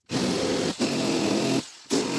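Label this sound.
rotary tool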